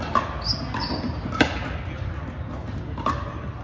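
Pickleball paddles hitting a hollow plastic ball in a rally: several sharp pocks, the loudest about one and a half seconds in.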